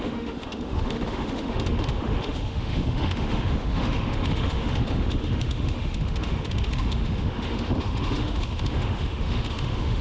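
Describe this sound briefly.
Wind rushing over an action camera's microphone as a mountain bike rides a dirt trail, with the tyres rolling over the dirt and the bike rattling over small bumps.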